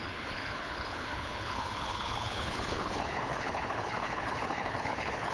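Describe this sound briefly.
Amtrak Acela Express high-speed electric trainset running past at speed: a steady rush of wheel and air noise, with faint clicking of wheels over the rails.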